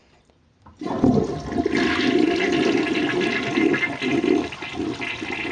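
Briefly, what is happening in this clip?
1977 Peerless toilet, a bowl with no siphon jet, flushing.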